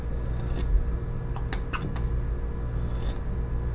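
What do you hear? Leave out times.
Carving knife slicing shavings off a basswood figure in short, irregular strokes, each cut a brief crisp scrape. A low steady hum runs underneath.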